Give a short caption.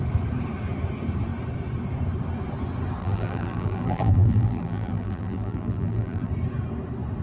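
Steady road and engine noise of a moving car, heard from inside the cabin.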